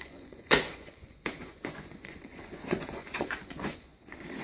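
Cardboard shipping box and its packing being handled: scattered light taps and knocks, with one sharper knock about half a second in.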